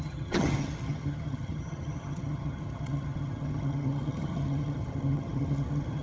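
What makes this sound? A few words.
car door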